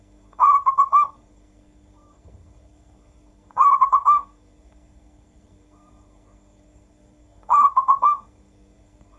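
Zebra dove (perkutut) singing: three short cooing phrases, about three to four seconds apart, each a quick run of rolling notes lasting under a second.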